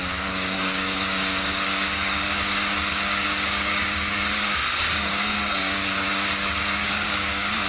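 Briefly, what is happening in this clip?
Honda CRF250R's single-cylinder four-stroke engine running hard on a dirt trail.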